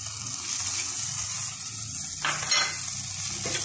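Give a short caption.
Water poured from a glass bowl into a clay pot of mutton and yogurt cooking on the stove, with a steady hiss and sizzle and two sharp clinks of glass.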